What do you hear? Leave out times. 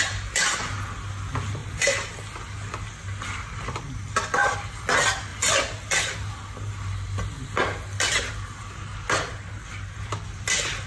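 Cabbage and bok choy sizzling in a hot pan as they are stir-fried.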